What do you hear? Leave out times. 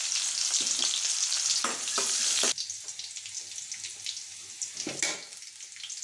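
Hot oil in a kadai crackling and popping around whole spices: dried red chili, bay leaf and cumin.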